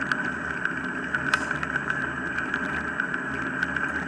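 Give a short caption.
Steady rolling noise of a dog-drawn wheeled mushing rig running on a wet tarmac path, with small rattles and clicks from the rig.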